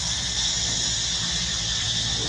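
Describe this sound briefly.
Steady, high-pitched chorus of insects chirring, with a few faint clicks.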